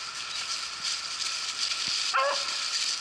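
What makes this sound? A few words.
dog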